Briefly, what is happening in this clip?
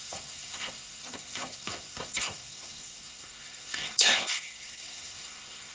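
Okonomiyaki frying in an iron pan with a steady sizzle.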